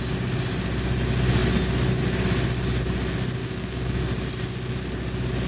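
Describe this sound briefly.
Shielded metal arc (stick) welding on an 8-inch schedule 40 steel pipe in the 5G position, with a 3.2 mm electrode on DC electrode positive.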